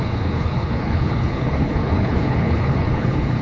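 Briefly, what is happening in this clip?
Steady rush of air around a glider's cockpit in flight, a low, even rumble.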